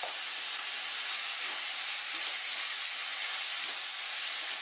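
Chopped onions, tomatoes and green chillies with ginger-garlic paste sizzling steadily in hot oil in an open pressure cooker, being stirred with a spatula.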